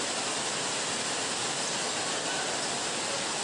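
Steady, loud rushing noise, even and unbroken, with no clear rhythm or pitch.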